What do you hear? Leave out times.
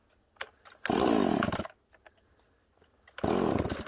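Husqvarna 44 two-stroke chainsaw being started.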